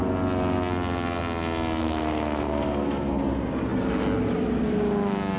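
Radial-engine AT-6 Texan propeller aircraft flying a display pass overhead. The engine drone falls steadily in pitch as the plane goes by, and a second falling drone comes in near the end.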